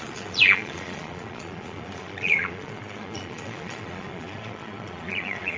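Budgerigar calling: two sharp chirps that sweep downward in pitch, about two seconds apart, the first the loudest, then a quick pair of short, softer chirps near the end.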